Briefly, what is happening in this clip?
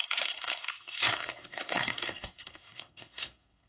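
A trading-card booster pack wrapper being torn open and crinkled.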